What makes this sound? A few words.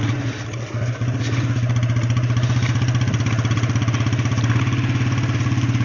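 engine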